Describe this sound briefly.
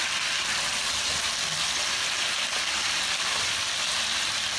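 Hot oil sizzling steadily as chicken pieces fry in a nonstick pot.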